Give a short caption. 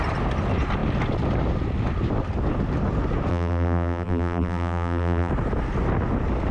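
Wind rushing over the microphone of a camera mounted on a road bike at racing speed, a loud, steady roar of wind noise with no let-up.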